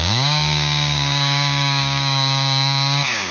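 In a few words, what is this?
chainsaw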